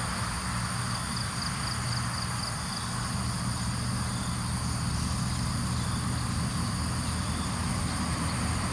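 Outdoor ambience: a steady low hum of distant road traffic, with faint insect chirps for a second or so about a second in.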